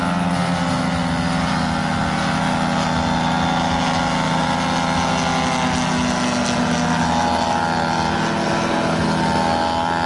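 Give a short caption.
Engine of a large-scale radio-control Ultimate aerobatic biplane, a DA-85 two-stroke gasoline engine, running under constant throttle changes. Its note keeps rising and falling as the plane hovers and tumbles.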